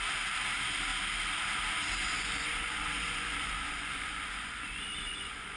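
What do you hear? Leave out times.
Arctic Cat Crossfire 1000 snowmobile's two-stroke twin running at speed, with wind rushing over a helmet-mounted camera's microphone.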